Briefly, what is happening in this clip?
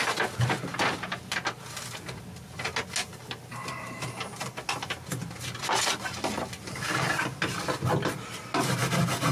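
Plastic film crackling and clicking as an adhesive transfer sheet is handled and peeled.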